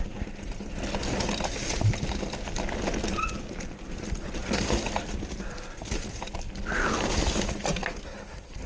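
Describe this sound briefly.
Mountain bike ridden fast down a dirt singletrack: tyres crunching over dirt and roots, and the bike rattling and clattering with each bump, over a steady rushing noise.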